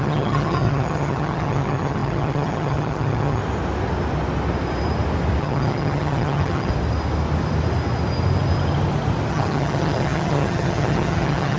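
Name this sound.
engine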